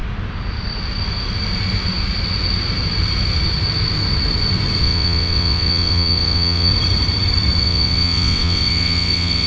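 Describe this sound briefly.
EU07 electric locomotive hauling a passenger train into the station, its low rolling rumble growing louder as it nears.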